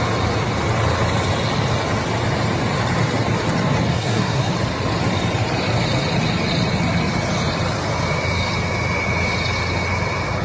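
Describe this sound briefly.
Heavy trucks' diesel engines running steadily under a constant rushing noise.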